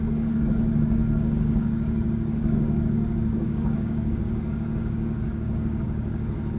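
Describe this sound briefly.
Semi truck engine droning steadily at road speed, heard from inside the cab, pulling a heavy load.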